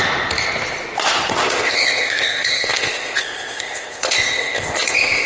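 Badminton doubles rally: sharp cracks of rackets striking the shuttlecock about every second and a half, with court shoes squeaking on the floor between shots.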